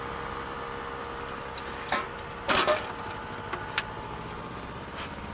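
A few sharp chopping knocks from a knife cutting fish, the loudest a quick cluster about two and a half seconds in, over the steady hum of a vehicle engine running nearby.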